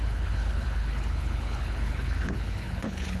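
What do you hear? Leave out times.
Steady low hum of a car, the Infiniti Q50's 3.0-litre turbo V6 idling.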